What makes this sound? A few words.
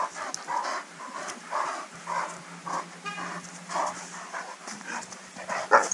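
dog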